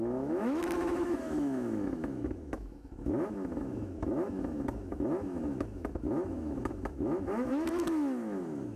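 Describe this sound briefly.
Motorcycle engine revving up and down over and over, its pitch rising and falling in quick sweeps.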